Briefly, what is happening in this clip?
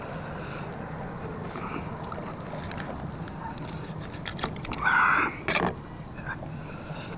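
Insects chirring steadily in several high tones.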